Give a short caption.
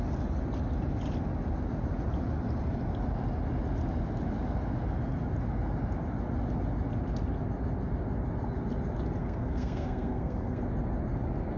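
Marine diesel engines running with a steady low rumble, unchanging in level.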